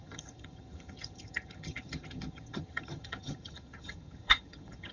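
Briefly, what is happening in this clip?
A cat eating small dry pieces from a shallow dish: faint chewing and crunching, with light clicks as it works at the food.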